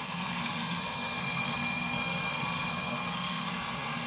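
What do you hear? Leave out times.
Burnham Alpine boiler's combustion air blower running steadily at high speed, a rush of air with a low hum under it, purging the combustion chamber before ignition.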